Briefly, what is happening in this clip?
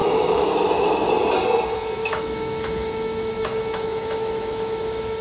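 Hydraulic pump of a LESU Carter374 RC excavator whirring as the arm is worked.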